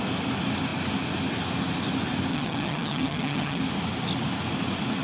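Mobile crane's diesel engine running steadily at a distance as it hoists a steel roof truss: a low hum over a steady hiss.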